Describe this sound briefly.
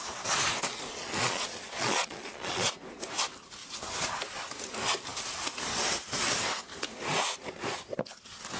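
Soft, powdery freezer frost bitten and chewed close to a clip-on microphone: dense, continuous crunching and scraping, one bite after another.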